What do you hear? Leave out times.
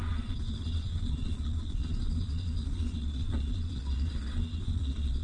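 Steady low rumble.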